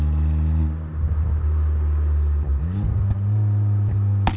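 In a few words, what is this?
car exhaust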